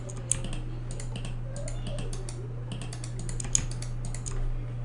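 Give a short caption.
Irregular clicks of a computer keyboard and mouse as vertices are selected and moved in Maya, over a steady low electrical hum.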